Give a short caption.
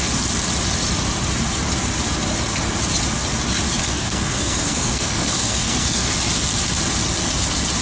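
Chicken pieces sizzling as they sear in oil in a paella pan, over a steady low rumble.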